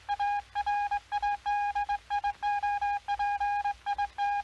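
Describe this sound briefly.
Morse code beeps: one steady tone keyed on and off in short and long pulses, over a low hum.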